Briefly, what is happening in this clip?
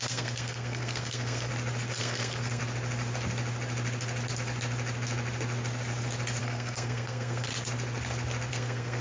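Fingers tapping on a handheld touchscreen tablet.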